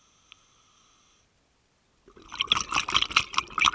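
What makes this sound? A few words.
scuba bubbles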